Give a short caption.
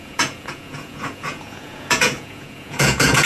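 Sharp knocking on an upturned aluminium manti steamer tier set on a plate, to loosen the steamed manti.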